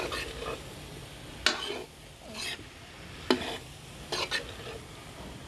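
Steel spoon scraping and knocking against a metal kadhai as cubed boiled potatoes are stirred through a spice masala, with a steady sizzle of frying underneath. About five separate scrapes, the sharpest near two seconds and three and a half seconds in.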